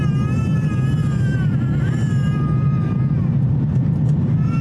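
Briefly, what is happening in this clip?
Steady cabin drone of an Airbus A350-1000 in flight, from its Rolls-Royce Trent XWB engines and the airflow.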